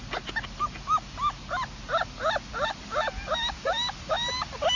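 A puppy yipping and whimpering in a quick run of short, high, rising-and-falling cries, about three to four a second.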